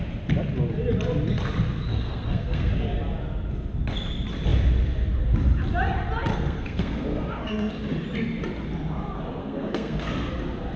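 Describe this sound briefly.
Badminton play in an echoing gym hall: irregular sharp racket strikes on shuttlecocks from the rallies, over a steady background of players' voices across the courts.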